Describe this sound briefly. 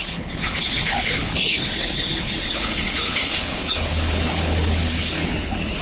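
Oxy-fuel gas cutting torch cutting through the steel plate of a truck body: a steady hiss of the gas and cutting-oxygen jet, which dips briefly a few times.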